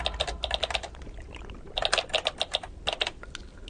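Computer keyboard typing: three quick runs of keystrokes with short pauses between them.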